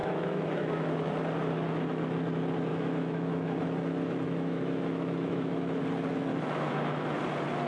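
An engine running steadily: a low, even drone that holds its pitch, thinning out about a second and a half before the end.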